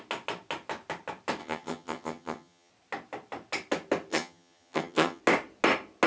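Mallet tapping a spindle bearing onto the DML305 lathe's headstock shaft, driving it through the removed gear, which has the same bore. Quick repeated taps, about five a second, come in three runs with short pauses; the last few are spaced out and harder.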